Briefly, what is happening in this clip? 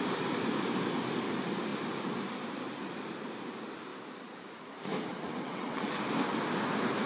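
Rough sea surf breaking on a stony beach: a continuous rushing wash that swells and ebbs.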